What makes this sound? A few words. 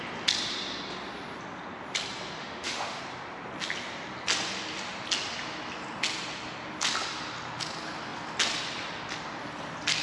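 footsteps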